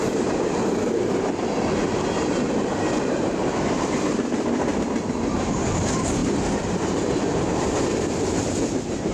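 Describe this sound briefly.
Freight train of tank cars, hoppers and boxcars rolling past at close range: a steady, loud rumble of steel wheels on rail with the clickety-clack of wheels crossing rail joints.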